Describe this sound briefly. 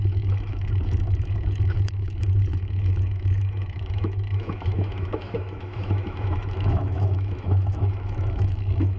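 Mountain bike rolling down a gravel and dirt trail: knobby tyre noise with frequent rattles and knocks from the bike over the rough surface, under a steady low rumble of wind on the bike-mounted camera's microphone.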